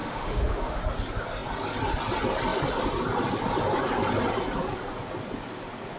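Ocean surf breaking and washing onto a sandy beach, a steady rush that swells about halfway through and eases near the end, with wind rumbling on the microphone.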